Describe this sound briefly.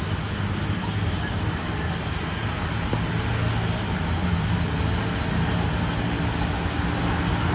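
Evening insect chorus, crickets or similar, keeping up a steady high-pitched trill over a low background rumble.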